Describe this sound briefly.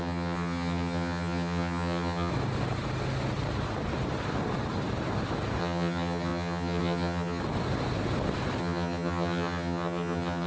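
Honda CTX700N motorcycle's parallel-twin engine running steadily at highway speed, under a steady rush of wind and road noise on the bike-mounted camera.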